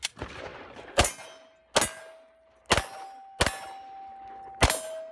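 A string of about six handgun shots, roughly one a second. Steel targets clang on hits, each ring holding a clear tone for a second or so after the shot.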